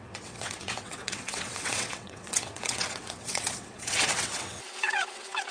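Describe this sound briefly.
Paper sandwich wrapper crinkling and rustling in irregular bursts as it is pulled open by hand.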